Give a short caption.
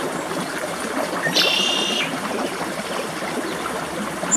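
Creek water running steadily.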